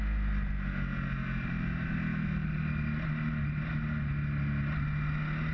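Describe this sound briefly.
Onboard sound of a Ducati motorcycle's engine at track speed under heavy wind noise. Its pitch rises and falls through the corners and gear changes.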